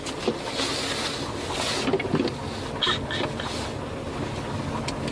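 Car running and rolling slowly, heard from inside the cabin, with a few short knocks and a sharp click about two and a half seconds in.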